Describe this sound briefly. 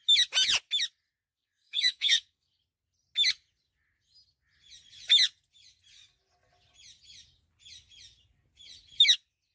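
Indian ringneck parakeets calling.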